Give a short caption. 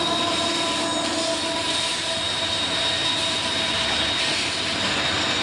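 A Union Pacific bulk commodity freight train approaching.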